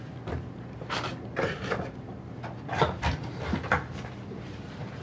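Cardboard and paper rustling, scraping and light tapping as the pieces of a cardboard shadow-puppet theatre are handled: a string of short scrapes and taps from about half a second in to about four seconds in.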